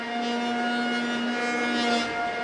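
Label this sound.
power tool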